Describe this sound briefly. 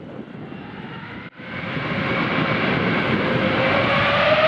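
The four Engine Alliance GP7200 turbofans of an Airbus A380 spooling up to take-off thrust.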